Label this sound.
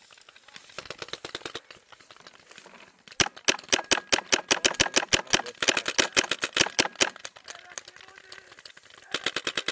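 paintball marker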